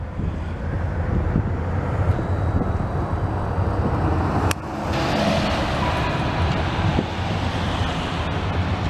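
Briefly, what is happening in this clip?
Bombardier Flexity Outlook trams running along the tracks with street traffic: a steady rumble of wheels and motors with a low hum.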